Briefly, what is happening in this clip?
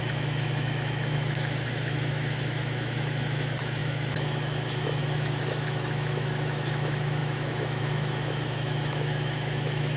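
A steady low mechanical hum with hiss, running unchanged, with a few faint clicks.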